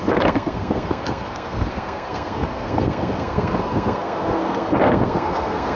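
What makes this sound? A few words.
wind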